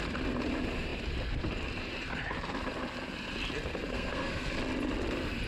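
Mountain bike riding down a dirt trail, heard from a camera on the bike or rider: tyres on dirt and the bike rattling over bumps, with wind on the microphone and a few sharp knocks from hits.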